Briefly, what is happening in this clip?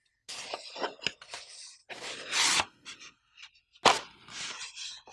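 Close-up handling of cardboard and paper packaging: a sleeve slid off a kraft box.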